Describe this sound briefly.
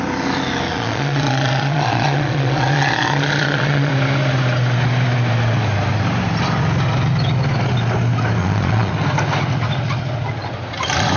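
Off-road vehicle engines running hard under load as Jeeps climb the dirt hill course, their pitch drifting up and down.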